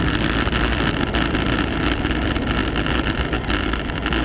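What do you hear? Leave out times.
Steady rush of wind over the microphone, mixed with the running noise of the vehicle that carries the camera down a mountain road.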